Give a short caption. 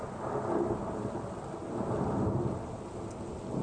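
Thunder: a rolling rumble dies away.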